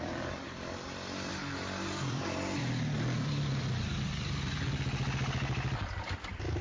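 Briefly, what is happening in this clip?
Dirt bike engines revving hard, the pitch climbing and falling again and again with throttle and gear changes.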